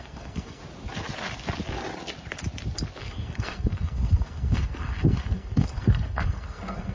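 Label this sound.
gas bottle box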